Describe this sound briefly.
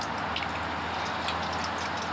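Hydraulic fluid pouring from a plastic jug through a funnel into a log splitter's hydraulic tank.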